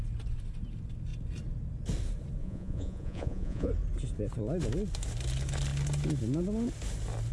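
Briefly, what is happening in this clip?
Plastic garbage bags and loose rubbish rustling and crackling as they are moved about inside a dumpster, over a steady low rumble.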